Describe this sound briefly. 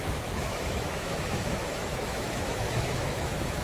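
Small waves washing up a sandy beach in a steady rush of surf.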